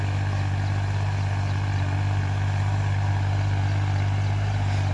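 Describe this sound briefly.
Sonalika 20 hp mini tractor's diesel engine running steadily while it drives a rotavator through the soil, growing louder as the tractor comes closer.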